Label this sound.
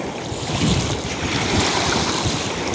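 river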